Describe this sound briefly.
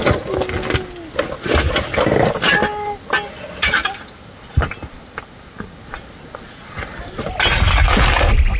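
Long-handled digging tool striking stony soil, about twenty sharp blows at uneven intervals with a short pause.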